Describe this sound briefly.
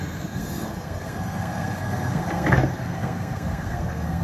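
Hyundai 300LC crawler excavator's diesel engine running steadily.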